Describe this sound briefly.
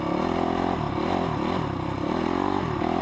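Honda CRF250X dirt bike's single-cylinder four-stroke engine being ridden, its pitch rising and falling again and again as the throttle is opened and closed.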